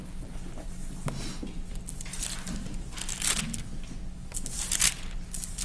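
Pages of a Bible rustling as they are turned and smoothed, a handful of short papery swishes over a low steady hum.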